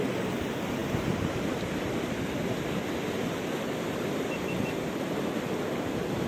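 Shallow, clear river running over stones: a steady rushing of water.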